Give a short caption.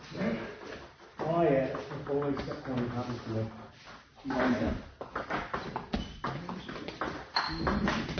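Table tennis rally: the ball clicks sharply off the paddles and table in quick, irregular series of hits, with short pauses between points.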